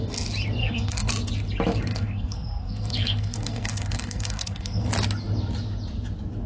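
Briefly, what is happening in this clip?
Plastic candy wrappers crinkling and rustling in the hands as they are handled and torn open, with irregular sharp crackles.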